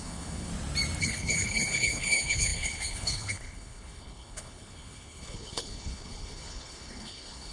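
Pruning shears snipping through a Mangalore cucumber's stem, two sharp clicks about four and a half and five and a half seconds in. Before that there is rustling of leaves as hands work in the plants, and a high chirp pulsing rapidly for about two and a half seconds.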